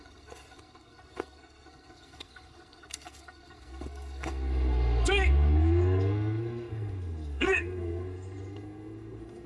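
Military jeep engine pulling up, its pitch rising through the gears, loudest about four and a half to five and a half seconds in and then fading as it slows. Two brief shouts sound over it.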